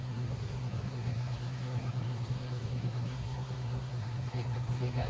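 1967 Chevrolet C10 pickup's V8 engine idling steadily, a low even hum with no change in speed.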